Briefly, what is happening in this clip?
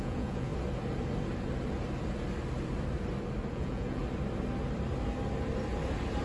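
Volvo B7TL double-decker bus under way, heard from inside the lower deck: a steady engine drone and road rumble.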